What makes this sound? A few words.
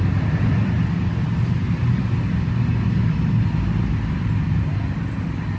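ambient rumble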